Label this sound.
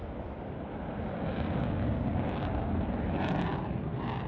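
jet engine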